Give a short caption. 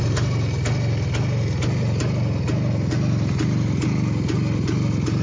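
IZh single-cylinder two-stroke motorcycle engine idling steadily.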